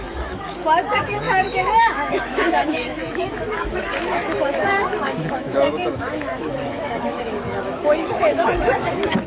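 Chatter of many people talking at once, with several voices overlapping and no single speaker standing out.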